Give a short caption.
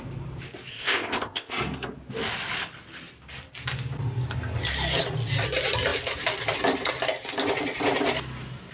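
Hot oil sizzling and crackling in a wok on a gas stove as food fries, in two stretches.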